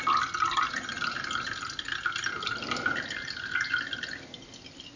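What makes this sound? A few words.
liquid pouring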